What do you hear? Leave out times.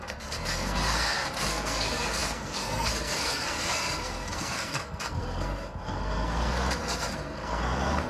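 Komatsu D155-1 bulldozer's diesel engine working under load while it rips rocky ground.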